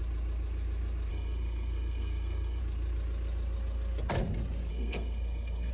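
Car engine running with a steady low rumble, heard from inside the cabin. About four seconds in comes one short, sharp, louder sound, and a fainter click follows a moment later.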